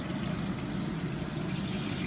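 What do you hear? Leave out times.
Food frying in a pan on the stove, a steady sizzle over an even low drone, with a few light clicks of a cooking utensil.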